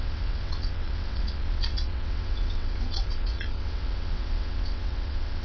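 Steady low electrical hum with a scattering of faint computer mouse clicks.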